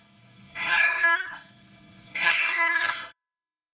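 A cat meowing: the tail of one meow, then two long meows of steady pitch, about a second each.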